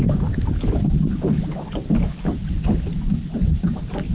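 Small waves lapping and slapping irregularly against a boat's hull, with wind buffeting the microphone.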